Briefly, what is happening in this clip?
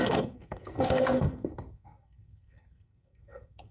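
A utensil scraping and knocking against a glass blender jar as a thick bean mixture is worked out of it.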